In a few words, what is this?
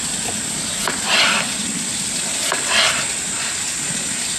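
frying pan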